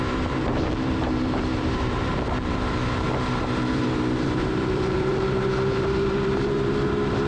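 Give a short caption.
A 125 cc motorcycle engine at speed heard from the rider's position, with heavy wind buffeting on the microphone.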